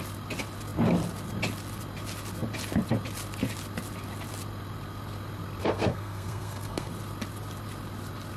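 Hands punching down and handling soft risen yeast dough in a wooden bowl: several soft slaps and thumps, two of them in quick pairs about two and a half and five and a half seconds in.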